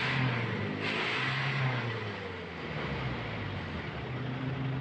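Truck engine revved hard twice, a burst at the start and another about a second in, then settling to a steady idle hum. The revs are free-acceleration runs for a smoke-emission test.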